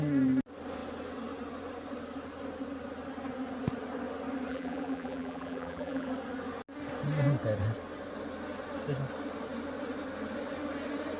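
A large mass of honeybees buzzing around an opened hive box, a steady drone from many wings. The drone drops out briefly twice, about half a second in and about six and a half seconds in.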